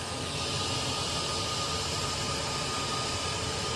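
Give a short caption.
Turkish centrifugal (squirrel-cage) blower fan running at full speed: a steady rush of air with a faint even whine, drawing air hard through its intake.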